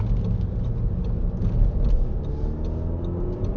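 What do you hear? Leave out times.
Cabin noise of a 2013 Audi Q3 2.0 TDI four-cylinder diesel on the move: a steady engine drone under tyre noise on a wet road.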